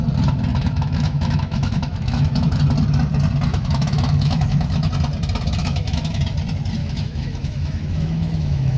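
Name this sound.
car engine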